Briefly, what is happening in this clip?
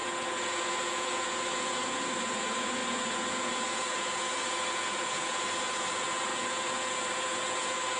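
Metal lathe running under power with a steady gear whine as it turns a small metal shaft.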